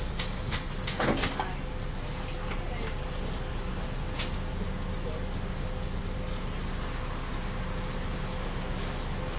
Hampton Rd, South Fremantle WA, Australia - Bus To Fremantle
Taking a bus to Fremantle. The bus model was a Mercedes-Benz O405NH. Recorded on a Zoom h2n, MS mode.
1 November